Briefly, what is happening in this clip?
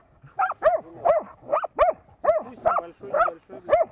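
Hunting laika barking at a badger holed up in its burrow.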